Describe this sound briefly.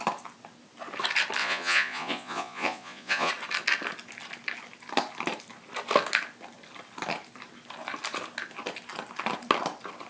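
A Labrador retriever puppy working a plastic puzzle feeder with its nose, the plastic parts clicking and rattling irregularly, with crunching as it chews the kibble it gets out.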